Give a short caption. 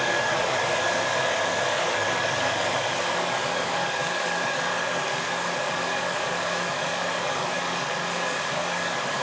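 Home-built mini 3D printer running mid-print: cooling fans whir steadily, while the stepper motors hum in tones that keep shifting pitch as the print head and bed move.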